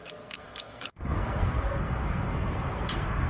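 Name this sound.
clock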